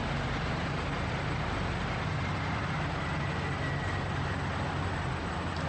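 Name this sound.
background noise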